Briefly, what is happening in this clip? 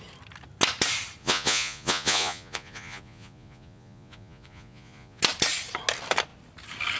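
Brad nailer driving 1¼-inch brad nails into the corners of a wooden picture frame.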